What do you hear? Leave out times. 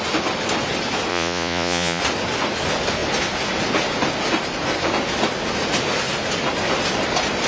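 Weight-grading grapefruit sorting line running: a loud, steady clatter of the conveyor and its plastic fruit cups carrying grapefruit, thick with small clicks.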